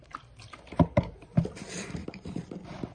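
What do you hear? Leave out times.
ASMR-style tapping and handling of objects close to the microphone: irregular clicks and knocks.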